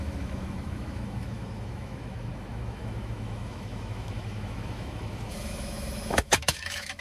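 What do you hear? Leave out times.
Car tyre rolling slowly over crunchy objects and crushing them.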